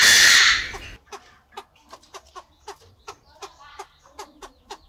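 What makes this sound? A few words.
francolin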